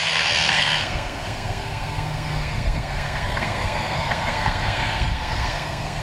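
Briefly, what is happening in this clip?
Tracked excavator's diesel engine running under load while its hydraulic stump grinder chews into wood, with a steady low rumble.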